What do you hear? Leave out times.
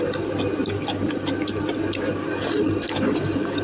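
Someone eating wonton noodle soup: quiet chewing and mouth sounds with scattered small clicks and ticks, over a faint steady hum.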